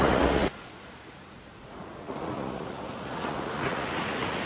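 Wind buffeting the microphone, which cuts off suddenly under a second in. Then ocean surf washes onto the beach, growing a little louder about two seconds in.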